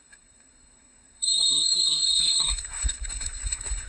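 Game-start signal: after near silence, a single loud, steady high-pitched tone sounds for about a second and cuts off. Right after it come thudding running footsteps on dirt and gear rattling as the players break from cover.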